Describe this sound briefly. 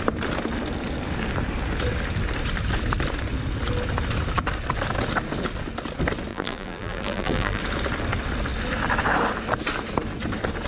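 Wind buffeting the microphone while riding a bike down a rough trail, with steady rattles and knocks from the bumps.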